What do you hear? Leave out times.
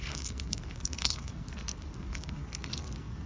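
Domestic cat chewing and biting into a dead rat: irregular wet crunches and sharp clicks of teeth, closely miked, over a steady low rumble.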